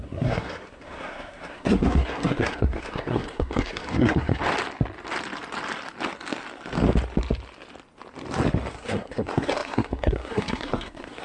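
Boots crunching and shuffling in snow in irregular clusters of steps, with a plastic bag rustling as it is handled.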